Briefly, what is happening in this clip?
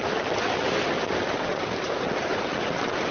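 Heavy rain falling steadily, a dense even hiss with the patter of drops on the ground and surfaces.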